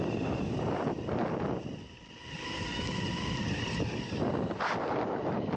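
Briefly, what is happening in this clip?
Motorcycle on the move.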